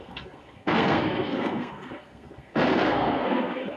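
Aerial fireworks exploding, two sharp bangs about two seconds apart, each trailing off in a long fading rumble.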